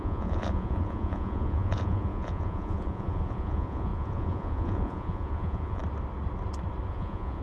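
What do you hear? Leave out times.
Steady road and tyre noise of a car cruising at highway speed, heard from inside the cabin. A low hum comes and goes, and faint ticks are scattered throughout.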